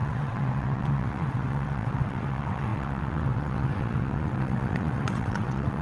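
Steady background rumble of distant road traffic. About five seconds in comes a short cluster of sharp clicks, the loudest the crack of a cricket bat hitting the ball.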